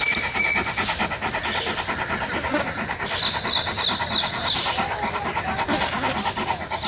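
Bully kutta-type dog panting rapidly and steadily with its mouth open.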